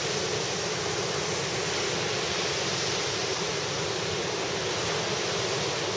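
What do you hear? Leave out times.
Heavy surf breaking continuously on a sandy beach, the waves raised high by typhoon swell. A steady wash of noise with no pauses.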